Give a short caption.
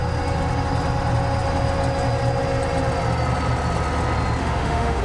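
Kirovets K-700A tractor's diesel engine running, heard from inside the cab.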